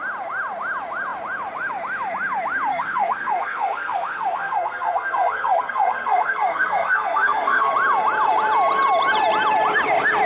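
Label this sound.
siren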